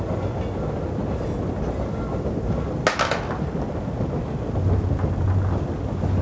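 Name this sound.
rumble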